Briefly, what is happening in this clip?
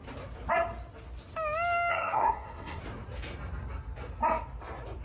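Dogs in a whelping pen whining and yelping.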